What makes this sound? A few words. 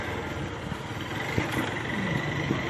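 vehicle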